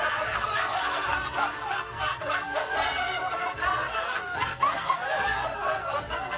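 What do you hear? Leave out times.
Many people laughing and chuckling together, their laughs overlapping in a steady dense mass, a laugh track laid over the clip.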